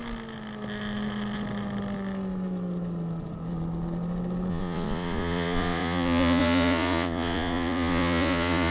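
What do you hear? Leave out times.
2003 Yamaha R1's inline-four engine running hard at high revs.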